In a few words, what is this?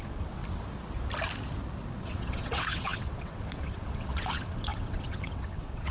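water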